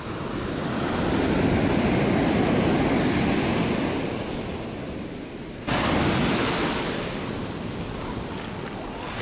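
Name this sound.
sea waves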